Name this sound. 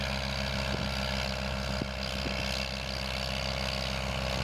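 tractor engine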